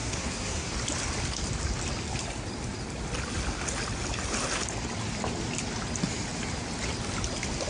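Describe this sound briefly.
Steady rush of the Niagara River's current flowing past a rocky bank.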